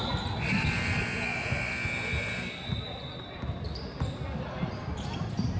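A basketball being dribbled on a hardwood gym floor during play, with voices in the hall. About half a second in, a loud steady high-pitched tone sounds for about two seconds.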